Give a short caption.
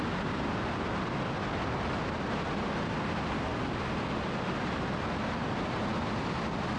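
Steady cabin drone of a Cessna T310R twin's engines and propellers at reduced power on approach, an even noise that holds constant throughout.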